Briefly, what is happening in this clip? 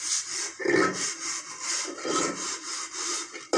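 Steel pots and dishes being scrubbed by hand: quick, rhythmic scraping strokes, broken by a few sharp knocks of metal utensils.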